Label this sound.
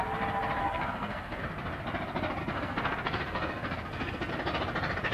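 steam locomotive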